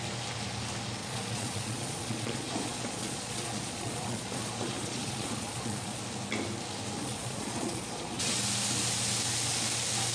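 Sliced tomato, chili, spring onion and onion sizzling in margarine and spice paste in a nonstick wok, stirred with a wooden spatula. The sizzle is a steady hiss that steps up louder about eight seconds in.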